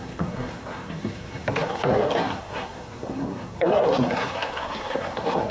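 Wooden barrels thudding down from a truck bed and rolling on the ground as they are unloaded: three heavy thuds about two seconds apart, each dying away over about a second.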